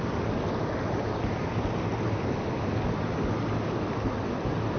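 Mountain stream rushing over rocks and down a small cascade, a steady, even rush of water.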